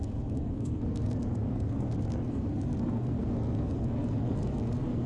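Alfa Romeo 159's 1.9 JTDm four-cylinder turbodiesel pulling at a steady pace, heard from inside the cabin under loud, even tyre and road noise.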